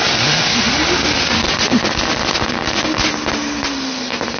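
Several ground spinner fireworks (ground bloom flowers) spinning on the ground with a loud hiss and a whirring tone that rises, then holds. From about two seconds in, sharp crackles run through it.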